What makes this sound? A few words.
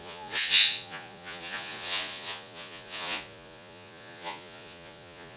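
click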